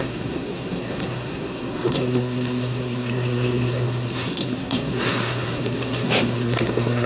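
A dog gnawing and chewing on a hard chew, with scattered short clicks and crunches that come more often in the second half, over a steady low hum.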